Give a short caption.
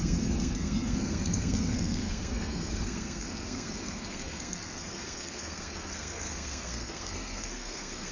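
Rain falling steadily on a garden, pattering on leaves, on a plant pot brimming with water and on puddled paving stones.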